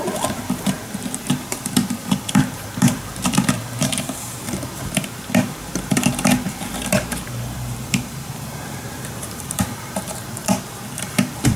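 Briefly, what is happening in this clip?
Kittens' paws and claws pattering, tapping and scratching on a cat tower with sisal-rope posts and carpeted platforms.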